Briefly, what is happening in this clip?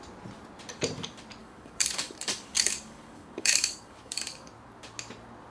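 A light knock as a wooden panel is set onto a glued box.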